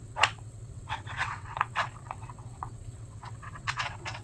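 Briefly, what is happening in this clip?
Scattered light clicks and taps of plastic as two cats paw and nose at the covers of a plastic treat puzzle.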